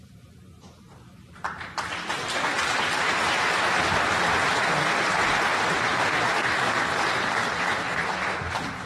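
Audience applauding in a hall: it starts about one and a half seconds in, holds steady, and dies away near the end.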